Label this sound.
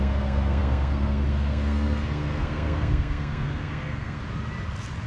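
ambient rumble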